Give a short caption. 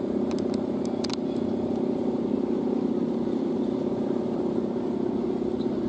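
Steady droning hum of Balinese kite hummers (guangan), the taut bow-and-ribbon noisemakers on kites flying overhead, several pitches sounding together and wavering slightly in the wind.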